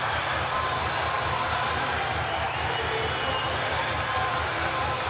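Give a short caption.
Ballpark crowd cheering steadily, with scattered shouts among the noise.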